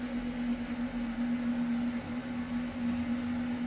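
A small electric motor running with a steady, even hum over a light hiss.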